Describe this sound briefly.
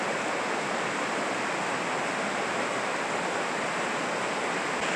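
Rushing mountain creek tumbling over rocks.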